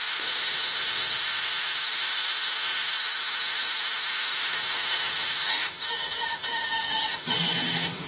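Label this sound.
rotary tool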